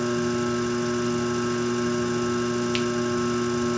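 Potter's wheel motor humming steadily as the wheel spins. A faint click comes about three seconds in.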